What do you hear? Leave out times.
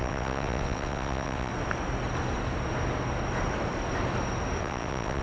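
Insects singing in a city park: a steady high-pitched trill, with a fainter pulsing chirp that comes and goes, over a constant low hum of distant city traffic.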